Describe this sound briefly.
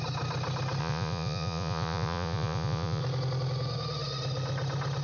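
Two-stroke Detroit Diesel engine of a motor grader starting on the starter, revived after sitting seized for seven years.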